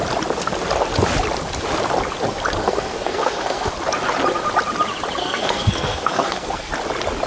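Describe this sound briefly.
Water lapping against a small boat's hull, with scattered small knocks and clicks.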